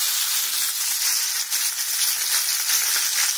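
Bite-sized pieces of pork belly sizzling in hot oil in a frying pan: a steady, loud hiss with light crackling as the meat fries.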